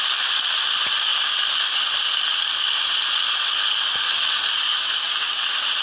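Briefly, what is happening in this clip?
Skis sliding fast over hard snow: a steady, rattling hiss.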